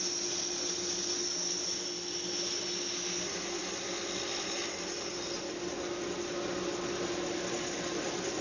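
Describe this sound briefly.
Bandsaw resawing a thick hardwood board into veneer, the blade cutting steadily over the saw's running hum.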